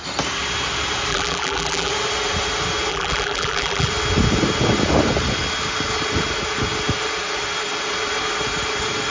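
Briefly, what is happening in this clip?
Cordless drill running steadily, boring out a bigger bolt hole in the truck's rusty steel mirror bracket.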